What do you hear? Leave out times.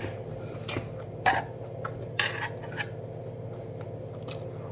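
Eating at a table: scattered short clicks and taps of metal chopsticks against dishes, with chewing, over a steady low hum.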